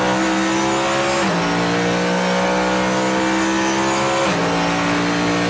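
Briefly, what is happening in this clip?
Citroen C1's 1.0-litre three-cylinder engine pulling hard under acceleration, heard from inside the cabin. Its pitch climbs slowly, with a few sudden steps in pitch.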